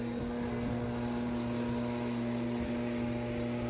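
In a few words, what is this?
leaf blower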